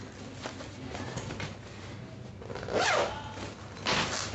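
A cloth handbag's zipper being pulled, in two quick strokes: one about three seconds in and another about a second later, over soft rustling of the fabric bag being handled.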